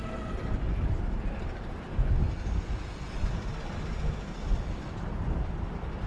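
Wind buffeting the microphone of a camera riding on a moving bicycle, an irregular low rumble, with the hum of bicycle tyres rolling on asphalt.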